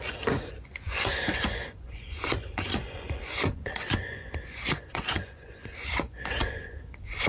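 Pokémon trading cards handled one by one: a quick run of crisp paper snaps and slides, two or three a second, as cards are pulled off a freshly opened booster pack's stack and flicked to the front or set down.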